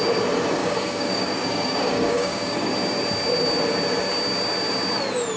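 Vax Power Stretch Pet cylinder vacuum cleaner running with its combination floor head on carpet: a steady rush of suction with a high whine. Near the end the motor winds down, its whine falling in pitch.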